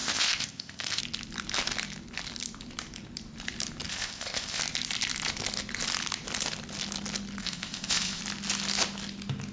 Sound effects > Objects / House appliances
Opening a USB cable wrapped in plastic Own recording, Zoom H1n recorder
bag, computer-packaging, opening, opening-plastic, packaging, plastic, rustle, rustling, usb, usb-cable